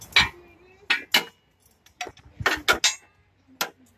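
Metal tools clanking and clinking against the engine and its hardware: a string of about eight sharp, irregular metallic knocks, some ringing briefly.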